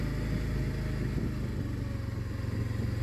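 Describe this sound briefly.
Can-Am 1000 ATV's V-twin engine running steadily while being ridden, its pitch drifting gently up and down with small throttle changes.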